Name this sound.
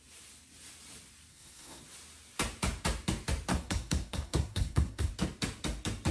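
spoon hitting bag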